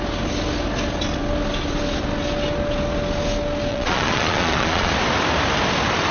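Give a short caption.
Match factory machinery running.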